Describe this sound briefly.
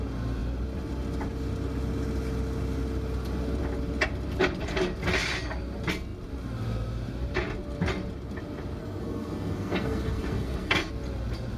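Kobelco SK160 excavator's diesel engine running under working load, heard from inside the cab, with its pitch shifting as the hydraulics work.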